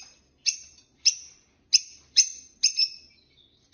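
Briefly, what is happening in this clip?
Pet lovebirds and a budgie chirping: a steady stream of short, shrill, high-pitched chirps in quick runs.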